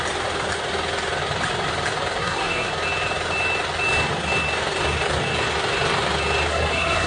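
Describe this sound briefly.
Eicher light truck's diesel engine running as the truck manoeuvres.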